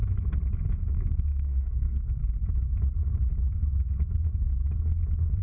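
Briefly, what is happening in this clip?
Car engine heard from inside the cabin while driving, a steady low drone that shifts up and down in pitch with the throttle.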